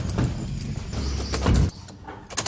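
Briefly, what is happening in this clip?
Knocks and handling noise inside a car, over a low steady rumble.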